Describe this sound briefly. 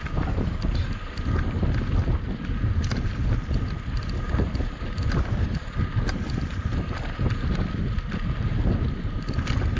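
Wind buffeting the microphone of a mountain bike's camera while riding at speed, over the tyre noise and scattered clicks and rattles of the bike on a dirt trail.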